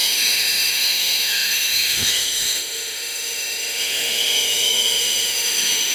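Electric power tool cutting masonry, running steadily with a loud, high grinding hiss; it eases off briefly about two and a half seconds in, then runs on.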